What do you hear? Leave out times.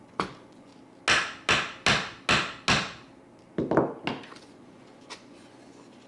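Rubber mallet striking a white-painted wooden furniture frame, tapping dowel joints together.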